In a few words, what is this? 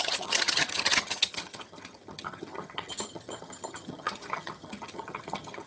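spice packet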